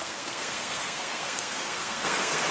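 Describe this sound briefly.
A forest stream running over rocks.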